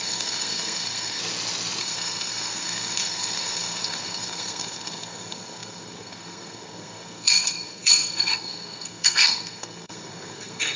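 Chopped greens sizzling softly in a nonstick frying pan. The sizzle fades about four and a half seconds in, and a few seconds later comes a quick run of four or five sharp clinks of kitchenware against the pan, the loudest sounds here.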